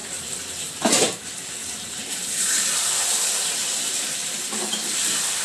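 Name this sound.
frying pan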